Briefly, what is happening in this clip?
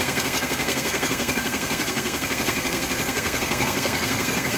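Brother Entrepreneur Pro multi-needle computerized embroidery machine stitching lettering onto a ribbon, its needle going in a fast, steady rhythm.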